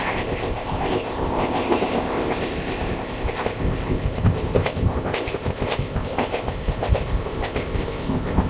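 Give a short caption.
Heard from on board a moving electric suburban train: the steady loud rumble of wheels on the rails with a continual clickety-clack of rail joints and rushing noise.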